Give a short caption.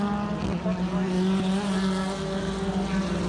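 British Touring Car Championship cars' 2.0-litre turbocharged four-cylinder engines racing past one after another, a continuous layered engine note.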